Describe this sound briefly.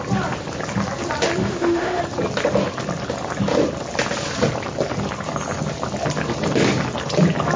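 Fish curry bubbling at a boil in a steel kadai, a steady simmer with small pops of bursting bubbles and a few sharper clicks.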